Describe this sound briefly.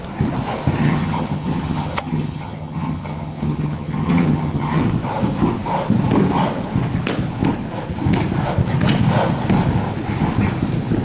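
Hoofbeats of a KWPN (Dutch Warmblood) gelding trotting under a rider on the sand footing of an indoor arena, a continuous run of thuds with occasional sharper clicks.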